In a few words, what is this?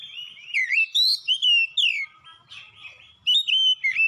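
magpie-robin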